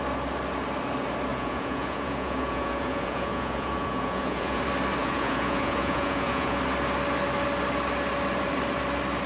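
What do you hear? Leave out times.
1993 Sanden 851 six-colour web offset press running.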